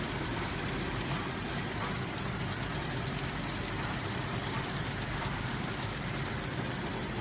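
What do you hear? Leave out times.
Servo-driven chocolate packing machine running, a loud, steady, dense mechanical noise from its wrapping mechanisms.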